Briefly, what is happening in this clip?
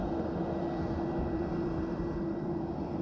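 A Beechcraft King Air 350ER's twin Pratt & Whitney PT6A-60A turboprops running as the aircraft moves along the runway.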